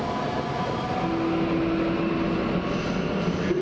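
Bombardier Talent 2 electric multiple unit running through an underground station: a steady rumble and hiss, with a faint steady whine that comes in about a second in and drops out about a second and a half later.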